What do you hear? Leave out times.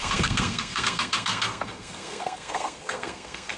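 Metal ratchet-strap buckles and strap webbing rattling and clicking as the straps are worked, with knocks and footsteps on the crated load.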